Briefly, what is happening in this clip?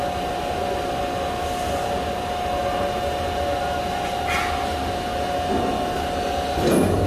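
Steady hum of heavy shop machinery, with two steady high tones over a low drone.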